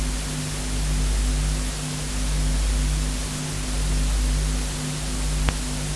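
Cassette tape hiss in the blank stretch between two songs, with a steady hum and a low rumble that swells and dips about every one and a half seconds. A single click comes near the end.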